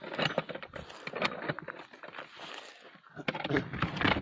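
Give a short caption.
Knocking and scraping of a white cooler box being handled by a rope on gravelly dirt.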